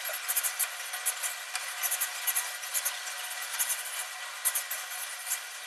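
Cockatiels moving about their cage, making scattered, irregular small high clicks and scratches over a faint hiss, with no calls.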